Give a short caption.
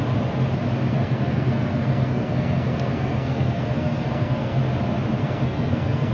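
A steady low mechanical hum that does not change.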